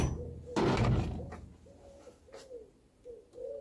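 Two light hammer taps, about two-thirds of a second apart, driving a brass rod through a small pin held in a vise. The second rings on for about half a second. These are the last taps seating a home-made carburettor float needle flange to flange.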